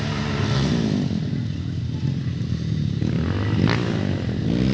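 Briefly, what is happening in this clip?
Several dirt bike engines revving on a motocross track. Their overlapping pitches rise and fall as the riders open and close the throttle.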